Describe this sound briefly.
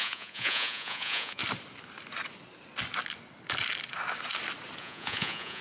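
Dry fallen bamboo leaves and twigs crunching and crackling in an irregular string of sharp cracks as someone moves and handles things on the leaf litter.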